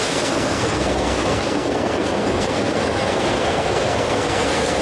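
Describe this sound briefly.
Canadian Pacific double-stack container freight train rolling past at speed: a loud, steady rumble of steel wheels on rail with the clickety-clack of wheels over the rail joints.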